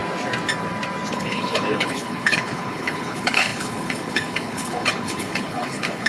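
Submarine control-room ambience: a steady hiss of ventilation and equipment noise, with a thin steady tone that stops near the end and scattered small clicks.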